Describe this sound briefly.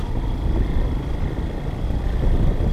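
Honda SL230 dirt bike's single-cylinder four-stroke engine running under way over rough ground.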